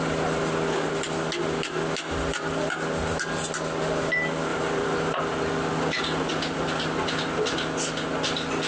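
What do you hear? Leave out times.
Sharp, irregular metal clinks and knocks as a steel flange plate is fitted and tapped onto a sheet-steel oval muffler tube.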